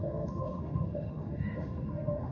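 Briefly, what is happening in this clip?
Steady airliner cabin noise in cruise: the low rumble of the jet engines and airflow heard from inside the passenger cabin, with a faint steady hum.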